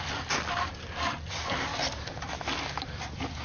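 A bare hand mixing wet refractory cement mud in a plastic bucket: irregular wet stirring noises with a few sharper clicks, over a steady low hum.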